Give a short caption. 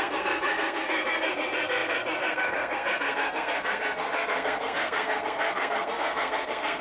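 MTH Pere Marquette 2-8-4 Berkshire model steam locomotive running, its onboard sound system giving a rapid, even steam chuff, along with the rolling of its freight train. The sound fades steadily as the train moves away.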